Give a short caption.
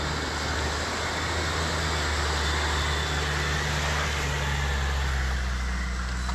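Jeep Wrangler engine droning steadily as the vehicle drives through deep mud and slush, with tyres churning mud and water. It grows louder as it comes closer.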